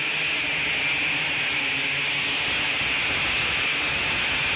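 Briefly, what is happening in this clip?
A pack of 270-class micro sprint cars racing on a dirt oval, their engines blending into one steady, loud drone.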